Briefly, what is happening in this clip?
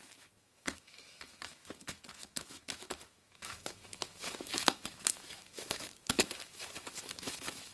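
Fluffy shaving-foam slime being kneaded, pressed and squeezed by hand, giving off dense, irregular crackling.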